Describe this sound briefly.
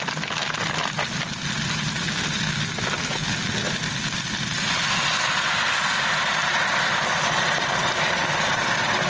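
Portable gas-canister stove burning under a steel frying pan of simmering pasta.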